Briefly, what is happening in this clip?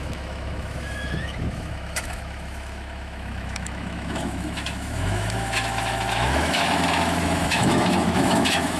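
Skid steer loader engine idling.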